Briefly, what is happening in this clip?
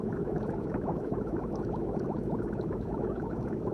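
Steady, muffled water noise of an aquarium with a faint fizz of bubbles, unchanging throughout.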